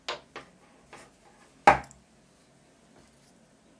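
Small parts and a soldering iron being handled on a wooden workbench: a few light clicks and taps, then one sharper knock about two seconds in.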